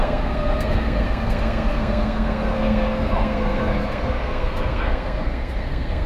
三民區, Kaoshiung City - KMRT
from Aozihdi station to Kaohsiung Main Station
Kaohsiung City, Taiwan, 13 May